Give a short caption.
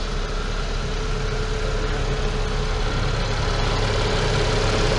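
Cadillac CT6 engine idling steadily, growing gradually louder as the microphone moves in through the open door into the cabin.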